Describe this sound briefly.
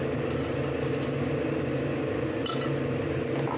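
Water boiling hard in a stainless steel pot, a steady low rumble.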